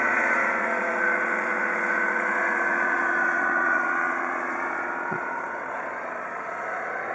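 Paramotor engine and propeller buzzing as the powered paraglider flies overhead. Its pitch falls over the first second, holds steady, and rises again near the end.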